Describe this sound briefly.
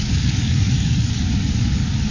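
New Holland CR9090 combine running while harvesting corn: a steady, loud machine drone with the rush of stalks going through the corn head.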